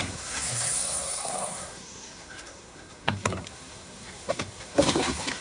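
Car rear door being handled: a click, a drawn-out squeaking slide, a thump, then a flurry of knocks and rustling as things inside the car are rummaged through.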